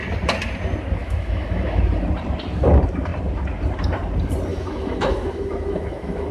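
Amphibious bridging vehicles' diesel engines running with a deep rumble as they drive into the river, with scattered clanks and knocks, the loudest a little past two and a half seconds in. A steady hum joins about four and a half seconds in.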